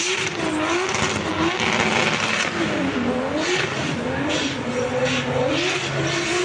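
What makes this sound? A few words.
drift car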